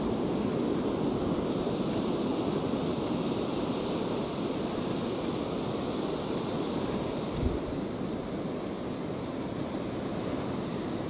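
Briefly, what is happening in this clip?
Surf washing on a sandy beach with wind buffeting the microphone, a steady rush.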